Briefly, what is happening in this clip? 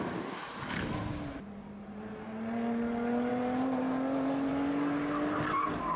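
Lotus Exige Cup 430's supercharged 3.5-litre V6 driven hard on track.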